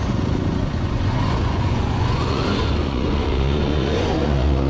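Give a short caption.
Motorcycle-with-sidecar tricycle riding through street traffic, heard from the rider's seat: the engine runs steadily under a dense low rumble of road and motion noise.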